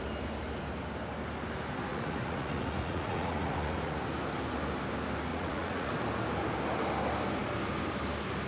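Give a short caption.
Steady road traffic noise, an even wash of passing vehicles with no single event standing out.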